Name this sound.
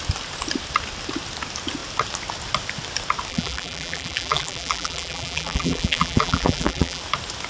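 trail camera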